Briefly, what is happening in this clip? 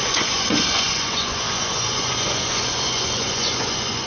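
A few sharp knocks and clunks from things being handled around a car's engine bay.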